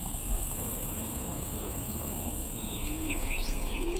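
Night ambience: a steady, high-pitched chorus of crickets. From about three seconds in a bird joins with short whistled calls that glide up and down, and a low call is heard near the end.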